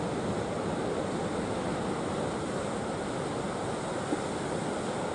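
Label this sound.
ocean waves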